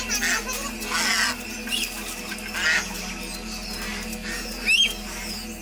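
Domestic ducks and geese calling: a handful of short quacks and honks, the loudest a sharp call about five seconds in, over a steady low hum.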